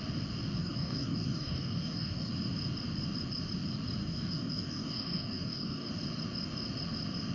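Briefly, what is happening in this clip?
A continuous high, rapidly pulsing insect trill like crickets chirping, over a steady low rumble of wind on the microphone.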